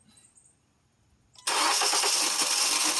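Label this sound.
car engine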